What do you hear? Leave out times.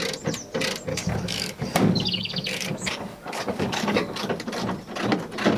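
Hand tools working at seized, corroded bolts on a Land Rover Series 3's body.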